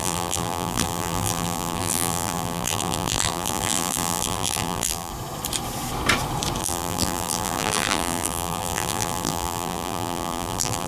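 Small plastic building bricks being handled and pressed together: irregular sharp clicks and taps, with a cluster of louder snaps about three and a half seconds in and another shortly after.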